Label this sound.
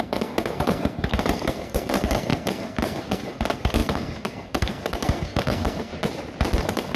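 fireworks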